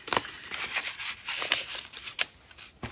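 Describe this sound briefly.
Paper handling on a handmade journal: rustling, light swishes and small taps as a tag is slid into a paper page pocket and the pages are turned.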